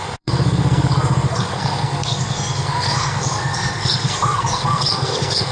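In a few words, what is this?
bird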